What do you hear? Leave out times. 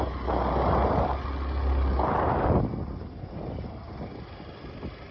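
Wind buffeting the phone's microphone in uneven gusts, a low rumble that swells and drops.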